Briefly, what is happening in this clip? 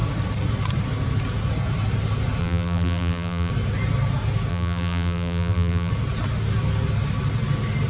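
Steady low rumble of outdoor background noise.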